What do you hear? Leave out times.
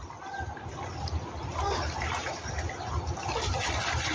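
Water splashing and trickling as geese bathe in a shallow stream.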